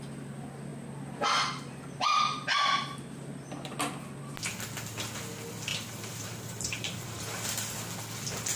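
A dog barks three times in quick succession, about one and a half seconds in. After a cut about four and a half seconds in, hot oil sizzles and crackles as a vegetable fritter deep-fries.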